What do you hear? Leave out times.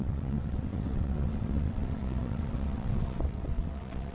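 Wind buffeting the microphone on a moving pontoon boat, over the steady drone of its Yamaha 85 three-cylinder two-stroke outboard running under way.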